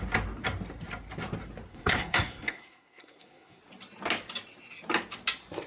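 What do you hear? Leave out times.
Scattered plastic clicks, knocks and rattles as the black plastic front fan bracket with its 120 mm fan is unclipped and pulled out of a Dell Precision T5500 workstation case.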